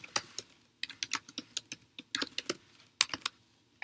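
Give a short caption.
Typing on a computer keyboard.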